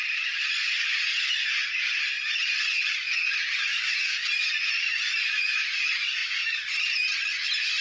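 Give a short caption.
Puerto Rican parrots squawking, harsh calls overlapping into a continuous chatter.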